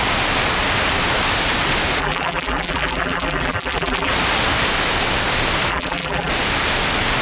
rain in a city park 01
light rain in a city park with trees. MS mic technique.